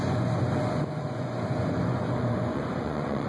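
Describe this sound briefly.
City street traffic.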